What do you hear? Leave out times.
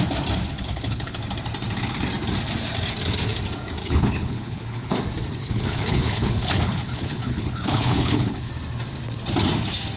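Waste Management McNeilus ZR rear-loader garbage truck on an Autocar ACX chassis: clanks and knocks from the truck with air-brake hiss.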